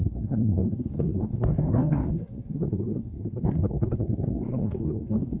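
Wind buffeting a phone's microphone outdoors, a loud irregular low rumble, with scattered clicks and knocks of handling or footsteps throughout.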